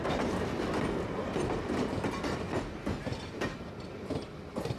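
Train wheels clacking over rail joints: a quick, uneven run of clicks that grows steadily fainter toward the end.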